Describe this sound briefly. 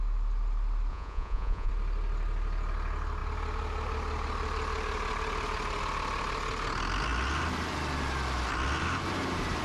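Diesel engine of a 1996 Freightliner FL70 truck running steadily.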